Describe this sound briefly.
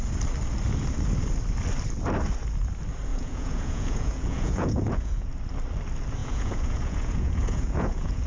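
Wind buffeting the microphone of a bike-mounted action camera on a fast mountain-bike descent, with tyres running over loose gravel. Occasional sharp knocks and rattles from the bike hitting bumps.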